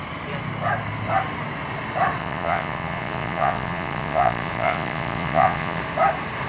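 A dog barking repeatedly, about ten short barks that often come in pairs, over the steady hiss of a lit butane torch flame.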